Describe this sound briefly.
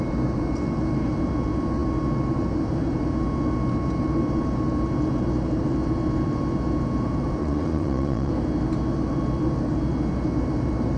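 Steady cabin noise of a Boeing 737 MAX climbing out, heard from a window seat over the wing: a deep rumble of airflow and its CFM LEAP-1B engines, with a faint steady whine above it.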